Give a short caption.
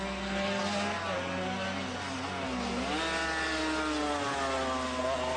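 Two-stroke Honda RS250 race motorcycles running at racing speed.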